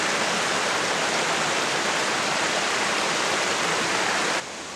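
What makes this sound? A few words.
creek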